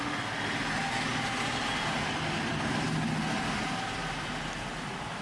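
A motor vehicle's engine running, its noise swelling to a peak about three seconds in and then fading.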